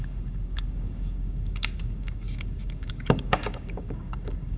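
Light clicks and taps of a battery being handled and seated in a vape box mod's battery compartment: scattered single clicks, with the loudest pair about three and a half seconds in.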